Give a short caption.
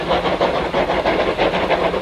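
Industrial saddle-tank steam locomotive working hard with a coach in tow: a rapid run of exhaust beats from the chimney over a steady hiss of steam.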